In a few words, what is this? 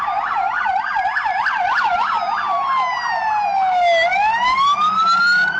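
siren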